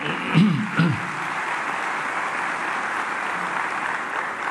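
Hall audience applauding steadily, with a brief voice heard over the clapping in the first second.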